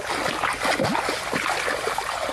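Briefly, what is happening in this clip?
A person wading on foot through shallow muddy water, with sloshing and splashing in irregular bursts as each leg moves through it.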